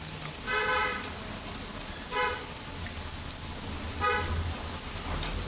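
A horn sounding three short, steady toots about a second and a half to two seconds apart, the first a little longer than the others, over a low rumble.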